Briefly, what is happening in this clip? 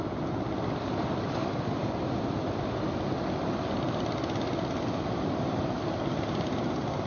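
Engines of large wooden fishing boats running steadily at close range as the boats push through rough water.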